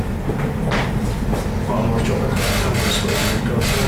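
Two sharp footsteps of hard-soled shoes on a wooden floor in the first second, then several short hissing rustles near the end.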